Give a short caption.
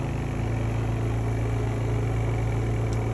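Spin dryer of a Kuppet 26 lb portable washing machine spinning a load of towels.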